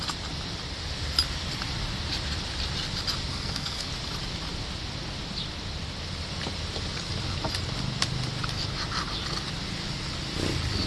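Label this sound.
sea urchin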